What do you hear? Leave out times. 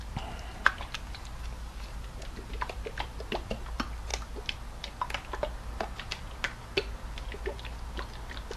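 Bottle of Anycubic grey 3D-printer resin being shaken by a gloved hand before filling the printer's vat: a stream of faint, irregular clicks and rustles from the liquid-filled plastic bottle.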